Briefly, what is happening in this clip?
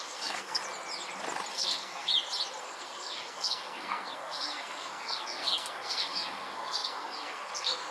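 Small songbirds chirping and twittering: many short, high calls scattered throughout, some in quick runs, over a steady background hiss.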